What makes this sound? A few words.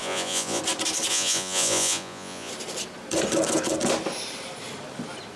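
paintbrush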